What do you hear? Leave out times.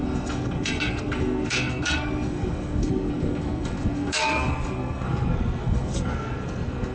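Metal clanks and knocks from hands working latches and panels on a semi-truck's front end.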